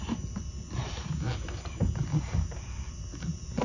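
Mostly quiet, with faint scattered handling sounds around a plastic liquid-detergent bottle at a washing machine's dispenser drawer, and a short sharp click near the end.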